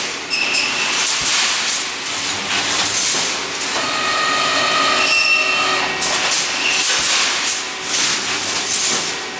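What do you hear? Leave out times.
Automatic rebar mesh welding machine running: a continuous metallic clatter of repeated clanks and knocks as the welding cycle and mesh feed go on.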